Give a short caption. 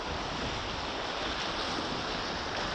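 Whitewater rapids rushing and splashing around a kayak's bow, a steady loud rush with louder splashes now and then, and wind buffeting the microphone.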